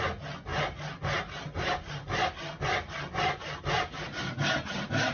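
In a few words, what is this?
handsaw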